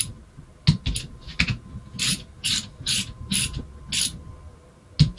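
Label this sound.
ratchet wrench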